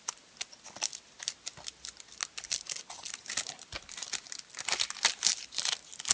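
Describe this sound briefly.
Plastic shrink-wrap film being picked at and peeled off a cardboard Blu-ray slipcase, with irregular crinkles and crackles, the film clinging to the case.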